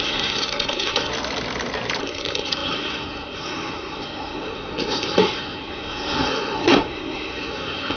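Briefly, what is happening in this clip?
Crock-pot chicken and broth being poured through a strainer into a bowl.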